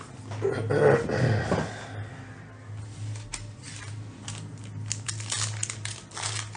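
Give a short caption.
Hands opening a Topps Chrome Black trading-card box: cardboard and plastic packaging crinkling and tearing, with scattered small clicks and rustles over a steady low hum.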